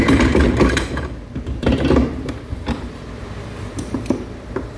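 Hand tools and metal engine parts being handled during assembly of a Peugeot 103 moped engine. There is busy clattering for about the first second, then scattered light clicks and knocks.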